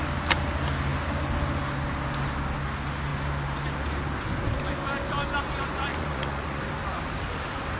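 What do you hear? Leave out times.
Outdoor ambience at a football pitch.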